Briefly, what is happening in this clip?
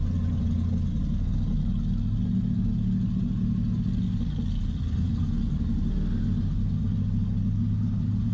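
Rock crawler's engine running at low revs while crawling over a rocky trail, a deep steady rumble that rises and falls slightly in pitch.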